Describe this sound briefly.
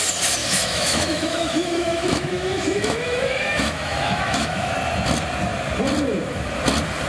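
Pulling tractor's engine at full throttle, a steady heavy drone as it hauls the weight sled down the track.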